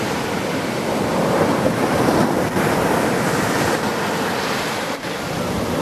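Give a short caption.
Ocean surf breaking and washing up a sandy beach.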